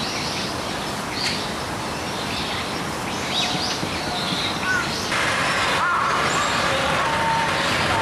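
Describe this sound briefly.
Outdoor ambience: a steady background hiss with small birds chirping now and then.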